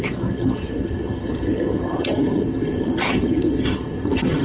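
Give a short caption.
Small metal clicks and light taps as a screwdriver works on a spinning fishing reel's small metal parts, scattered and irregular.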